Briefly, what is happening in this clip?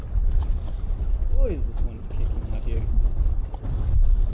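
Outboard-powered boat underway, with wind buffeting the microphone and a steady low rush.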